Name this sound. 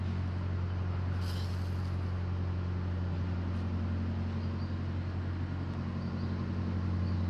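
truck engine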